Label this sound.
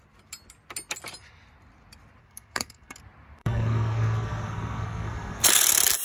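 power tool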